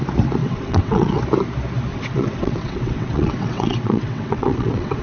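Domestic cat purring faintly and steadily, held close, with soft rustling crackles and one sharp click about half a second in.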